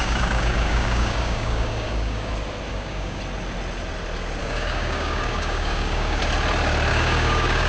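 Engines of passing vans: a camper truck moving off, then a minibus driving up and passing close by. The engine drone swells to its loudest near the end.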